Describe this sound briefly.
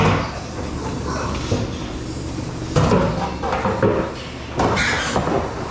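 Steel hog-pen gates and panels clanking and rattling several times as they are swung and shifted, over a steady low hum.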